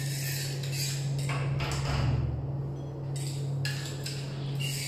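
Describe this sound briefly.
Irregular scraping, rattling and clicking of metal on an aluminium window frame as hand tools work it, over a steady low hum. The scraping keeps stopping and starting.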